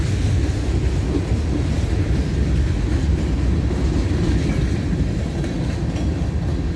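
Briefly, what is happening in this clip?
Freight cars of a CPR manifest train (boxcars and covered hoppers) rolling past at close range: steel wheels running on rail in a steady, heavy rumble.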